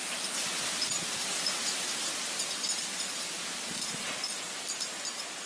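Strong wind blowing through trees: a steady hiss of rustling leaves, with a brief low rumble about three and a half seconds in.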